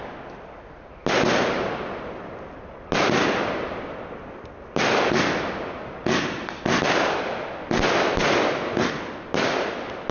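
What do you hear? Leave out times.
Weco Heavy Metal Reloaded firework battery firing shot after shot, some two dozen in all.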